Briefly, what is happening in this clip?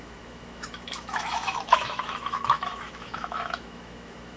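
Carbonated homebrewed sour beer poured from a bottle into a drinking glass.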